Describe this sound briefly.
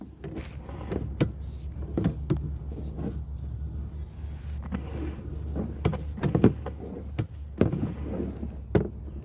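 Sewer inspection camera's push cable being pulled back out of a drain line and handled at the reel, giving irregular clicks and knocks throughout over a low steady hum.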